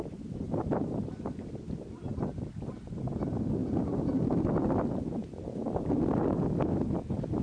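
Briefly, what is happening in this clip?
Wind buffeting the microphone.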